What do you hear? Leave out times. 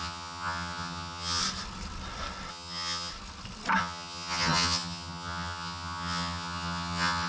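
Mountain bike rolling over a stony, muddy dirt trail: steady tyre crunch and patter on gravel.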